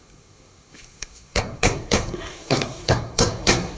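A hand hammer knocking repeatedly on a wooden plate set into a concrete floor, where the glue-down carpet has been pulled back. There are about seven sharp strikes, starting about one and a half seconds in, at roughly three a second.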